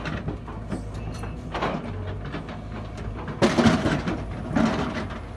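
Sumitomo hydraulic excavator's diesel engine running steadily while the machine digs in stony ground, with several bursts of rocks scraping and clattering against the bucket, the loudest about four seconds in.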